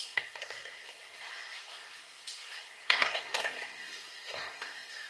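A serving spoon scraping and tapping on a ceramic plate as rice and beans are spooned onto it. There is a louder clatter with a brief ring about three seconds in.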